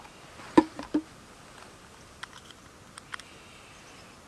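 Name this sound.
cook pot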